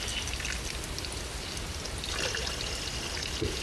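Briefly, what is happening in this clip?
Water trickling and dripping out of the bottom of a cloth Millbank bag filter while the bag saturates.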